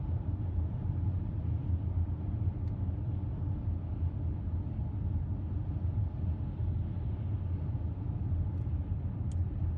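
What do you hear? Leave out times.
Steady road noise inside a moving car: a low rumble from the engine and from the tyres on wet pavement.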